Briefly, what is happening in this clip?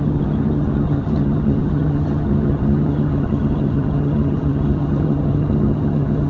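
Cabin noise of an Airbus A320 in flight: a steady, even rush of air with a constant multi-tone drone from its CFM56-5A1 turbofan engines.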